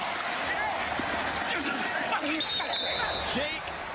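Field-level sound of a college football play ending: scattered shouts from players on the field and a referee's whistle blown for about a second near the end.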